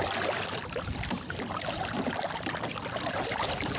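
Seawater sloshing and splashing around legs as people wade through the shallows, with small irregular splashes.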